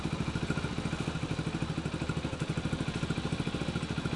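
Honda Super Cub 90's customised single-cylinder four-stroke engine idling steadily, a quick even putter.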